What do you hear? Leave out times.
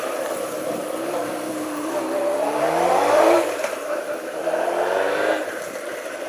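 Motorcycle engine accelerating away.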